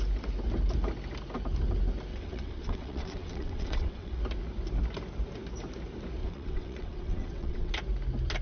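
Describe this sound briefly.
Jeep Wrangler driving slowly over a rocky dirt trail, heard from inside the cab: a steady low engine-and-road hum with frequent small clicks and rattles as the vehicle jolts over the rough ground.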